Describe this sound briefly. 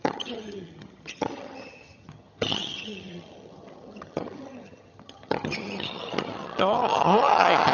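Tennis rally.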